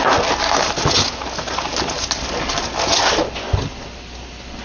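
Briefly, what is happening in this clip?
Nylon webbing and a fabric pouch rustling and scraping as stiff polymer clip straps are forced up through micro MOLLE loops on a duty belt, with scattered sharp clicks.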